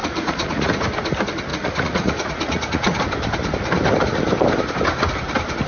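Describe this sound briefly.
15-inch gauge narrow-gauge steam trains running past, with a continuous rumble and clatter of wheels and carriages on the track.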